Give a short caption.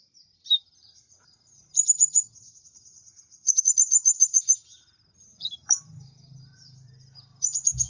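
Sunbird of the kind Indonesian bird keepers call 'kolibri ninja' singing.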